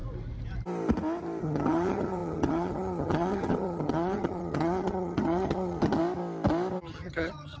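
Car engine revved over and over in quick throttle blips, about nine rises and falls in pitch at a steady pace of roughly one and a half a second. The blips begin about half a second in and stop shortly before the end.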